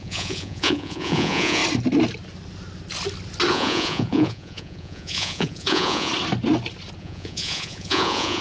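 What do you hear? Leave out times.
Water being bailed by hand from a boat's floor with a plastic scoop.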